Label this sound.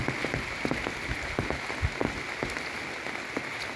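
rain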